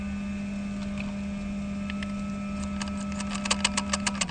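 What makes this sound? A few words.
ratchet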